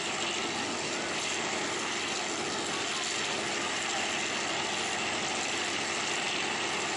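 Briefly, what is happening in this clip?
Radial piston aircraft engines running steadily.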